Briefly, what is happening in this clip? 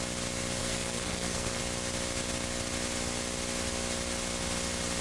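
Steady hiss with a constant low electrical hum, the background noise of a VHS tape transfer playing with no program sound.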